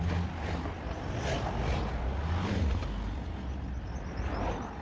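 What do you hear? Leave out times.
City street traffic: vehicle engines passing, their hum rising and falling over a steady background of road noise.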